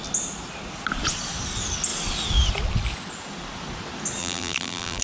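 Uneven low rumble of wind buffeting the microphone, with a few sharp clicks from a baitcasting reel being handled, the loudest near the end, and a faint falling whistle in the middle.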